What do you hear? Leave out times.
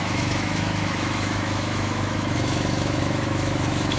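Mini excavator's small engine running steadily as the arm and bucket dig soil, with a few brief knocks from the bucket working the ground.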